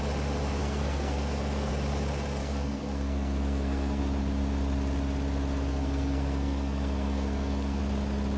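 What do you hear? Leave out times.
Light high-wing plane's engine and propeller droning steadily, heard from inside the cabin.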